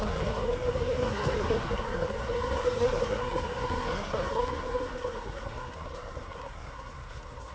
Haren is an old village on the border of Brussels, which has undergone huge changes in recent decades. A beautiful 16th century farmhouse can still be seen, there are fields and houses with large gardens. Once it was famous as a chicory growing area. Now it is surrounded by railways, motorways and the international airport. Controversy rages over the building of a new prison here. On this day it is raining again, as it has for the last 3 weeks.
9 February 2016, ~11:00